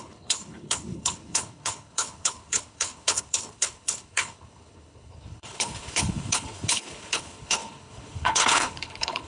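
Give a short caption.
Hammer tapping a steel drift to drive a gear shaft out of an old Makino milling machine's cast-iron gearbox housing.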